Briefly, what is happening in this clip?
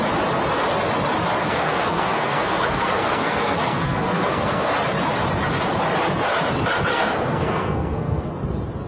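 A ship's anchor chain running away out through the windlass and hawse pipe, a loud continuous rattling clatter of the links: the chain has got loose during anchoring.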